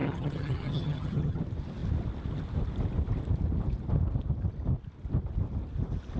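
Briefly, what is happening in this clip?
Wind buffeting the microphone, a gusty low rumble that runs on unbroken.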